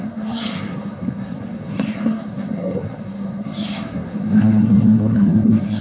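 A cat meowing: three short, high mews about a second and a half apart, over a steady low hum that grows louder near the end.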